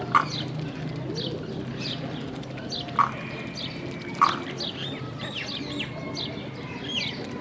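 Mixed chorus of many captive birds calling and chirping, with about four louder, sharp calls standing out over a steady low background hum.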